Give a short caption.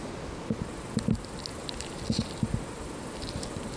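Soft, irregular knocks and scrapes of a knife blade working sticky paste bait in a small plastic cup while loading it into a syringe, over a steady background hiss.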